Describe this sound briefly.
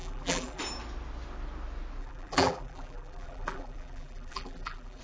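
Metal hand tools clinking and clanking as they are rummaged through and picked up.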